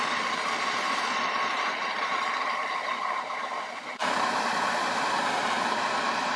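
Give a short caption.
Handheld gas torch burning with a steady hiss, its flame heating babbitt metal in the crucible of a 1930s centrifugal dental casting machine until it melts.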